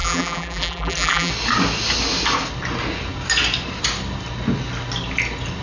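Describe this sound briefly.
Metal spoon clinking and scraping in a bowl of pretzel sticks in milk as they are eaten like cereal: a scattering of short, irregular clicks with some crisp, crunchy noise.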